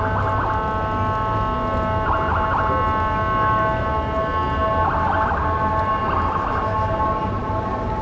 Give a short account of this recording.
Rain in Mexico City during the night on 18th of july (World Listening Day 2015) recorded from the balcony above the Alameda Park (downtown Mexico City). Thunder and rain, voices and cars in background. Some police siren (during a long time at the end). WLD 2015, Recorded by a MS Setup inside a Cinela Zephyx Windscreen and Rain Protection R-Kelly, Sound Devices 788T Recorder + CL8